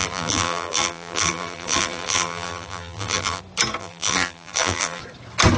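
Vintage Wright power blade saw's two-stroke engine being pull-started: the recoil starter and engine turn over with a run of sharp clicks and rattles, about two a second, with a louder clatter near the end. The engine does not catch.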